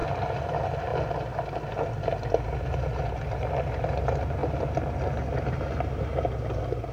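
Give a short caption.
Mercedes-Benz G-Class engine running steadily at low speed, faint, with a light scattered crackle of tyres rolling over gravel.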